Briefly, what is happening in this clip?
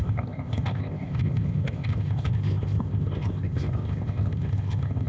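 Sped-up cabin noise of a Taiwan High Speed Rail 700T train pulling away and gathering speed: a steady low rumble crowded with rapid clicks.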